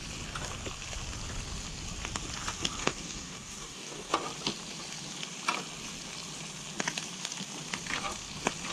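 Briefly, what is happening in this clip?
Garlic bread and squid sizzling steadily on a gas barbecue hotplate, with scattered short sharp clicks and pops.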